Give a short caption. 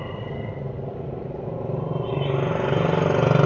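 Motorcycle tricycle's engine running on the move, with a steady rushing road and wind noise.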